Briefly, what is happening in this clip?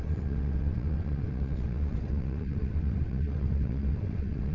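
Steady low rumble inside the cabin of an Airbus A380 descending to land: engine and airflow noise heard through the fuselage, with a faint thin whine above it.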